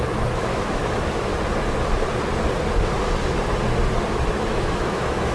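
Steady rushing background noise with no speech, strongest in the low and middle range and unchanging throughout, with a faint low hum under it.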